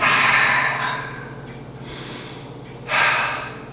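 A man breathing hard, winded just after an overhead log press: a long forceful exhale just after the start, then another heavy breath about three seconds in.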